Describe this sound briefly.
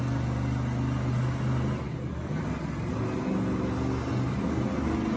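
Monster truck's supercharged big-block V8 revving hard, pitch climbing and falling again and again as the truck lifts onto two wheels.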